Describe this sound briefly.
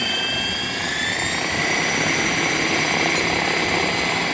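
Kasama Srimok 90 electric RC helicopter's brushless motor and rotors spooling up on the ground.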